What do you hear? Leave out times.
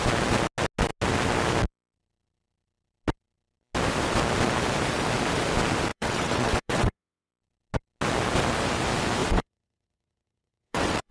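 Videotape playback static from a blank or damaged stretch of tape.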